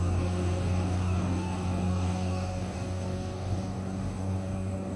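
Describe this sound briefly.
CAT D6R XL crawler bulldozer's diesel engine running under load as the blade pushes a pile of soil, with a strong low drone.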